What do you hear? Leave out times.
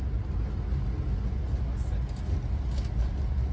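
Steady, loud, deep rumble inside an airliner's cockpit during the takeoff roll: the jet engines at takeoff thrust and the wheels running over the runway.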